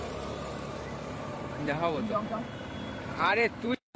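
A motor scooter passing on the road, its engine a steady low hum for the first two seconds or so, then voices speaking briefly, loudest near the end.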